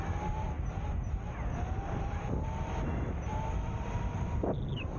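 A motorbike riding along beach sand. Its drive note is a thin whine that climbs slowly in pitch, under heavy wind buffeting on the microphone.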